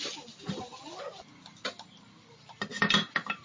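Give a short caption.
Metal parts clinking and knocking as steel transmission shafts and gears are fitted into a Yamaha Serow 225's aluminium crankcase half. It is a run of irregular clinks.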